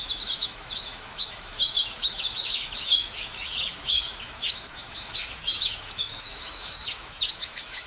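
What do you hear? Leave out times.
A flock of finches chirping and twittering continuously, many quick high chirps and short trills overlapping from several birds at once.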